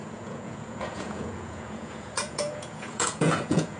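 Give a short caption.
Stainless steel bowl and utensil knocking and clinking against a stainless steel pot as raw chicken bones are tipped into boiling water.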